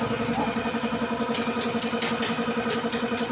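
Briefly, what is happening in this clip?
An engine idling steadily nearby, with a fast even pulse, while short sharp metallic clicks and clinks sound over it.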